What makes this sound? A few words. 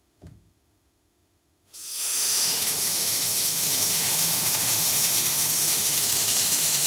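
water tap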